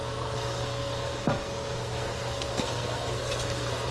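Steady mechanical hum of a kitchen fan or appliance, with one sharp knock about one and a half seconds in and a fainter click near three seconds.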